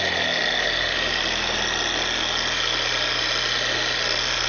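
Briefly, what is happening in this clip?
Porter-Cable random orbital polisher running steadily, its foam pad spreading a thin coat of wax on car paint.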